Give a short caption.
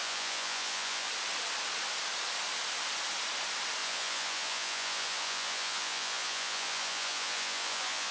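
Steady rush of a waterfall cascading over rock tiers, an even hiss of water with little low rumble.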